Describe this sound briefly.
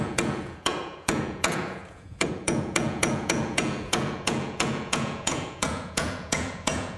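Claw hammer toenailing a nail at an angle through a wooden rafter into the ridge board.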